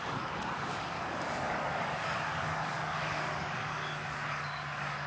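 Steady rushing noise of a distant moving vehicle, with a low droning hum that sets in about one and a half seconds in and holds.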